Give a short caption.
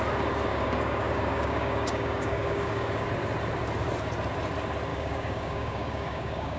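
Diesel railcar engine idling.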